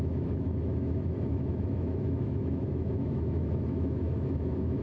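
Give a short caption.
Tugboat's diesel engine running steadily, an even, loud low drone heard on deck close to its exhaust stacks.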